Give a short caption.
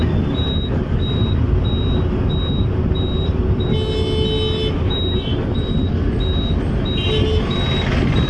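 Town traffic heard from a moving vehicle: a steady engine and road rumble.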